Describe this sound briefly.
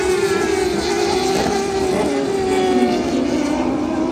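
A pack of Turismo Carretera race cars running together along a straight, their engines a dense, overlapping drone.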